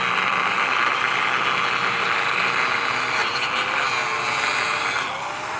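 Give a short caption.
Handheld electric angle grinder cutting a steel reinforcing rod: a steady motor whine that sags in pitch as the disc bites into the steel and rises briefly when the pressure eases, over a hissing grind of disc on metal.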